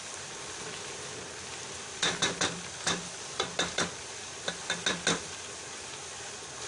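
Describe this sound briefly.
Sliced onions frying in hot oil in a deep pot, a steady sizzling hiss.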